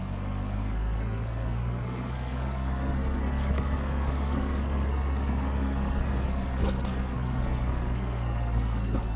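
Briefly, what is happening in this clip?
Car engine running and tyres on the road, heard from inside a moving car.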